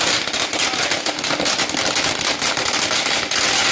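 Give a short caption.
A Murga Chhap 5000-cracker firecracker string (ladi) going off: a continuous, rapid crackle of small bangs with no let-up, a few louder reports standing out.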